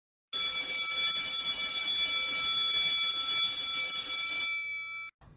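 Electric school bell ringing steadily for about four seconds, then cutting off.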